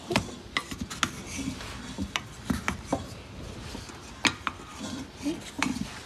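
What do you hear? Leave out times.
Wooden spatula scraping and knocking against the inside of a stainless steel pot as it pries freshly steamed buns loose from the pot wall: a string of irregular clicks and taps with soft scraping between them.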